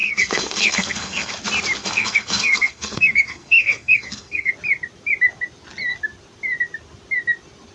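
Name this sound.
peachick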